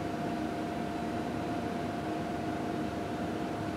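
Steady faint hiss of room tone with a thin, even hum running under it; no distinct events.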